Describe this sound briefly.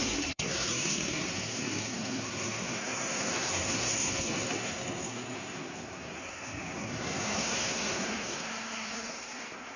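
Road traffic passing close by: heavy decorated diesel trucks and cars going past with engine drone and tyre noise.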